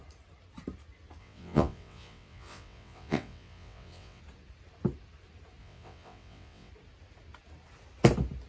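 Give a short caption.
Hand splitting of hardwood firewood: sharp wooden thunks and knocks at uneven intervals, from a maul striking rounds and split pieces falling and knocking together.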